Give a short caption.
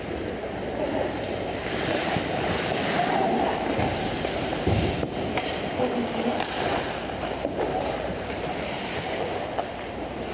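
Ice hockey play on the rink: skate blades scraping and carving on the ice, with a couple of sharp knocks of sticks and puck.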